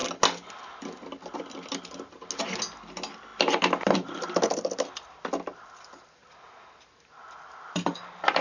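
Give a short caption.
Irregular metal clinks, knocks and scrapes of pliers working a microwave magnetron apart: its sheet-metal cooling fins and steel frame being bent and pulled off to free the ferrite ring magnets. The clatter comes in bunches with quieter gaps, and a few single sharp knocks later on.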